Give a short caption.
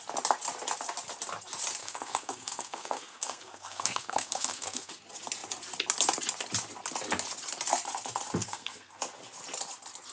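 Two West Highland white terriers play-fighting on a hard floor: rapid, irregular clicking and scrabbling of claws with scuffling of bodies.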